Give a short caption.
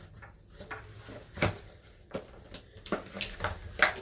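Clicks, knocks and crackles of a clear plastic clamshell cake container being handled on a bathroom countertop, the phone being set in place, and some soft laughter.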